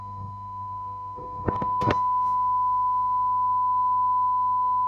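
Steady pure test tone played by a 12-speaker linear loudspeaker array whose beam is steered toward the sound level meter. Two sharp clicks come about two seconds in, and after them the tone is louder.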